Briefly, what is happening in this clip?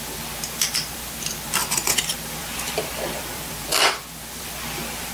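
Scattered small, sharp clicks and taps of hobby tools and small model parts being handled.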